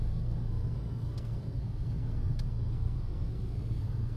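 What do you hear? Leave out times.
A car driving along a road, its engine and tyre noise a steady low rumble heard from inside the cabin, with a few small clicks.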